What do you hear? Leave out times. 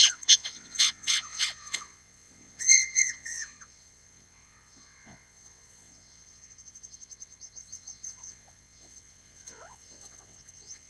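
Puppies yelping.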